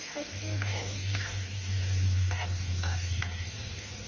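Diced chicken sizzling in butter in a hot non-stick frying pan while it is stirred with a metal spoon, which clicks against the pan several times. A low hum runs underneath for about three seconds, starting about half a second in.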